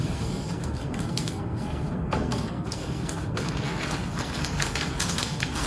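Plastic courier envelopes crinkling and rustling as they are cut open with scissors and handled, a run of quick crackles that grows denser from about two and a half seconds in.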